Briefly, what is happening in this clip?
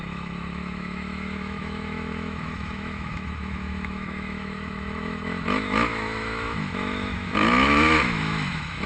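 250 cc motocross bike engine running under the rider, heard from a helmet-mounted camera.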